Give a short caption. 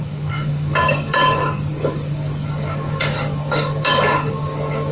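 A metal spoon scraping and clinking against the inside of a metal cooking pot as cooked green grams are scooped out.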